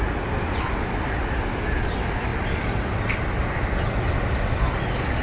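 Steady low outdoor rumble with a few faint, short bird chirps over it.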